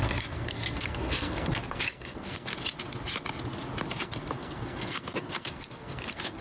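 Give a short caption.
Photocards and plastic sleeves handled close to the microphone: crinkling, rustling, tapping and scraping of plastic and card.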